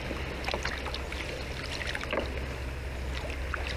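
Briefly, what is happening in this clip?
Shallow water sloshing with scattered small splashes and rustles as a set net full of fish is hauled by hand into a floating plastic tub, over a steady low rumble.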